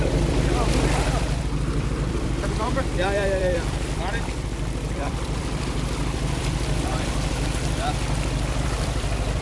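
A sportfishing boat's engine runs steadily with water rushing alongside the hull, and a brief voice calls out about three seconds in. The sound cuts off suddenly near the end.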